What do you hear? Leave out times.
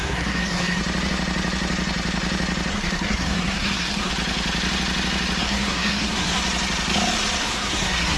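Husqvarna Norden 901 Expedition's 889 cc parallel-twin engine idling through its stock muffler with the catalytic converter removed (decat). It idles steadily.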